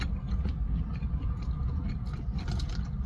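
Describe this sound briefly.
A person quietly chewing a buffalo chicken nugget, with faint scattered mouth clicks over a low steady hum.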